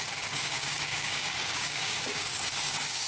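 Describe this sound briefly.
Chickpea masala sizzling in a non-stick pan while a spatula stirs and scrapes through it, the chickpeas being fried down in their spices; a few sharper clicks of the spatula against the pan.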